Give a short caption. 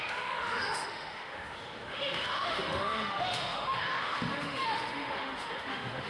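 Basketball being dribbled on a hardwood gym floor during live play, with repeated bounces, mixed with voices of players and spectators calling out in a large gymnasium.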